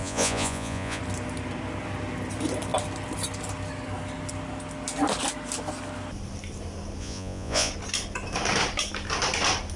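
Light clicks, knocks and rattles of the room heater's metal and plastic parts and wires being handled and refitted, over a steady low hum that shifts about halfway through. The clicks come closer together near the end.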